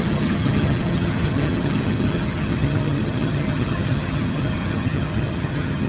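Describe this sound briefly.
Long freight train approaching and passing close by. A steady pitched drone from the head end grows louder.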